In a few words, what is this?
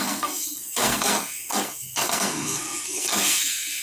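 spatula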